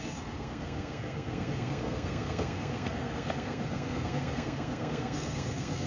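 Steady low mechanical rumble with a haze of hiss over it, unchanging throughout.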